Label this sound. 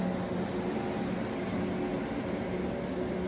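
train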